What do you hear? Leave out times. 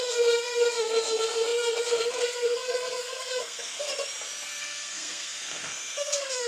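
Marathon micro motor handpiece whining as a diamond burr grinds a wood carving, its pitch sagging and recovering as the burr bites in and eases off.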